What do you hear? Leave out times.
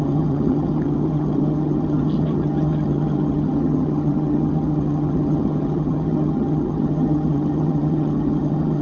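Cabin noise of an Airbus A310-325 taxiing, heard inside the cabin: its turbofan engines and air systems making a steady drone with a constant low hum.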